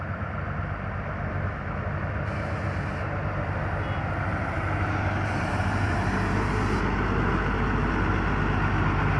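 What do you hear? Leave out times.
Pneumatic tyre road roller running steadily while it compacts fresh asphalt, a continuous low engine drone.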